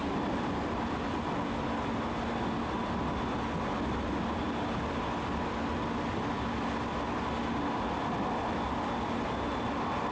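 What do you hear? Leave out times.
JR 209 series 3100 subseries electric train with GTO-VVVF inverter and MT68 traction motors running between stations, heard from inside the passenger car: a steady rumble of wheels and motors on the track with faint steady whining tones.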